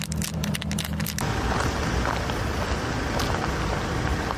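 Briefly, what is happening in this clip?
A cat licking and chewing a paste treat, many small wet clicks over a low steady hum.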